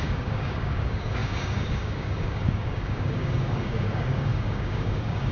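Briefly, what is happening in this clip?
Steady low rumble of background noise, with a few faint brief higher tones.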